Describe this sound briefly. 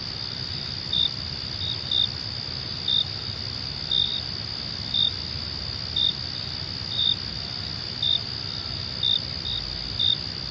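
Night crickets.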